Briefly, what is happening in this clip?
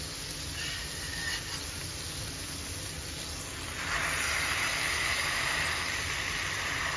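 Beef burger patty sizzling in a cast-iron skillet.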